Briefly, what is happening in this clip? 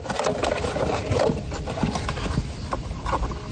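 Hands scraping through loose soil and dry leaves and handling a thin plastic bottle: irregular crackles, rustles and sharp clicks.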